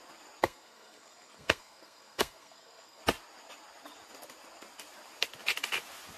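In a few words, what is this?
knocks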